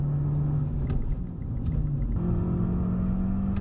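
Abarth 695 Biposto's 1.4-litre turbocharged four-cylinder engine running hard, heard inside the cabin, its note dropping at the start and stepping back up a little past halfway as gears change. Sharp clicks and clunks from the dog ring gearbox come about a second in and again near the end.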